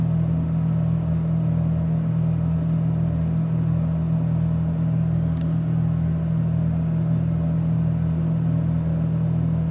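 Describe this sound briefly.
A steady low motor hum, unchanging in pitch and level.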